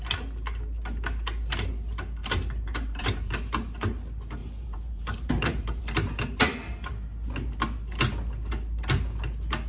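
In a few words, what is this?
hand tools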